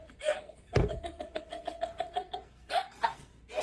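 A sharp thump about a second in, followed by a rapid run of ticks, each with a short tone. Near the end a TV-static hiss with a steady beep begins: a signal-loss glitch transition effect.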